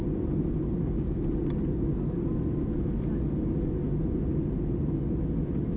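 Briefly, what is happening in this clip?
Airbus A320 passenger cabin noise: a steady, unbroken low roar of the engines and airflow.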